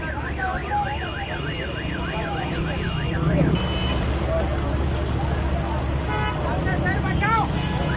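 A car alarm cycling through its tones: a fast rising-and-falling warble that stops early, other beeping and sweeping tones midway, then the warble again near the end, over the chatter of a crowd.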